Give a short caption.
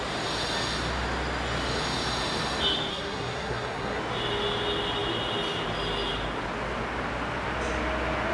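A train passing, its wheels squealing: a rumbling noise that builds and stays loud, with high steady squeals that start and stop several times over it.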